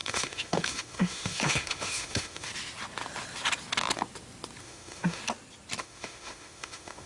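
Paper booklets and packaging being handled, with scattered rustles and light taps.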